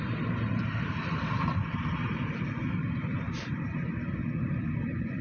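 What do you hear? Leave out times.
Steady low rumble of a car's tyres and engine heard from inside the cabin while driving.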